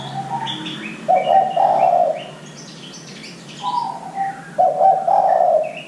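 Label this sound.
dove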